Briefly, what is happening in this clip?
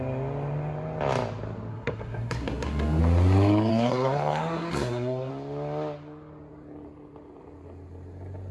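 Hot hatches accelerating hard away one after another, each engine revving up through the gears with its pitch rising, breaking at each shift and climbing again. Sharp exhaust cracks mark several of the shifts.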